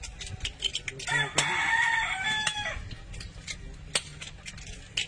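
A rooster crows once, about a second in, a call lasting nearly two seconds that falls away at the end. Sharp clicks and clinks of scallop shells being handled on a table sound throughout.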